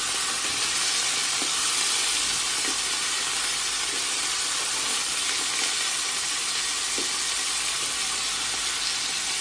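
Lamb neck pieces sizzling steadily as they brown in ghee in a nonstick pan, with a few light knocks of a wooden spatula turning them.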